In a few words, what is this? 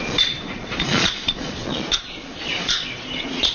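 hammer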